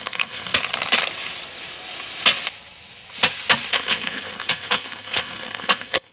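Rice sheaves beaten by hand against a wooden threshing board to knock the grain loose: about a dozen sharp, irregular thwacks, several coming in quick succession in the middle.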